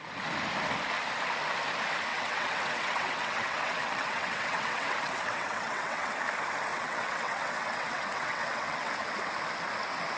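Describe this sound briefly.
Small forest brook running over stones and little cascades, a steady rush of water.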